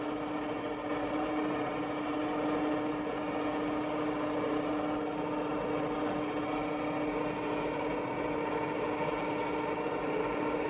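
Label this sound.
diesel engine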